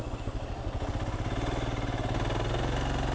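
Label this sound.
motorcycle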